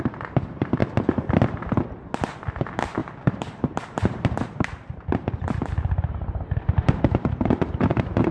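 Aerial fireworks display: a rapid barrage of shell bursts, many bangs a second, overlapping with one another.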